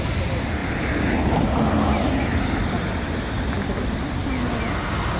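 City street traffic noise: cars running and passing, with a swell about a half to one and a half seconds in, and faint voices in the background.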